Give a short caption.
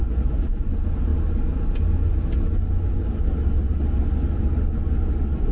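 City bus driving along, heard from inside: a steady low rumble of engine and road noise.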